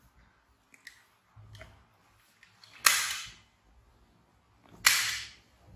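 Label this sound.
crack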